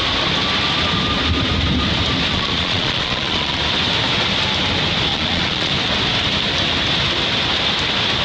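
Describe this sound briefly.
Heavy thunderstorm rain pouring down steadily as an even, dense hiss.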